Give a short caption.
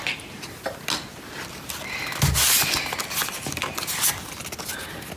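Pokémon trading cards being handled on a tabletop: scattered soft rustles and light taps.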